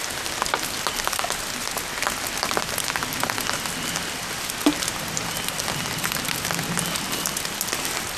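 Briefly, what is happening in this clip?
Steady rain: an even hiss with scattered sharp taps of drops landing close by.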